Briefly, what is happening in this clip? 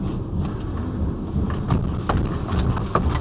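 Car cabin rattling and knocking irregularly over a deep rumble as the car is shaken by a strong earthquake.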